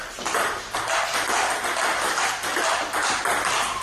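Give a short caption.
Table tennis rally.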